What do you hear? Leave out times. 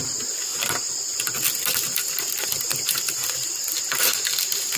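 Steady, high-pitched insect chorus with a constant shrill tone.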